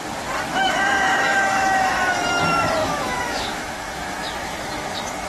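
A rooster crowing once, one long call of about two and a half seconds starting about half a second in, with faint short chirps of small birds around it.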